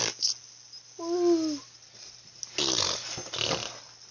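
A child's voice holding one long note that drops in pitch at the end, then about a second later a short, rough, animal-like vocal noise. There is brief rustling of toys being handled at the start.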